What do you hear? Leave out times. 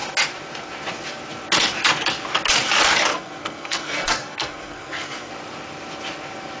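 Plastic clicks and clacks from a hand pressing the buttons and handling the controls of a Sony hi-fi stack.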